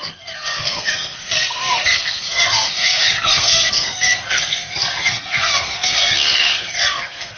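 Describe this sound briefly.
A large flock of Arctic terns calling in a feeding frenzy over the water: a dense, continuous chorus of high, overlapping calls.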